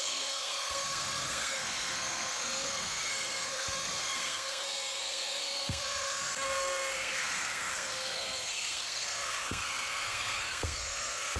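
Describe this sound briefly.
Sliding table saw running with dust extraction, sawing oak, a steady whine and hiss.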